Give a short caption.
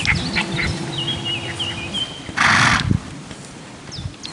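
Horses grazing: grass being torn and chewed in scattered crisp clicks.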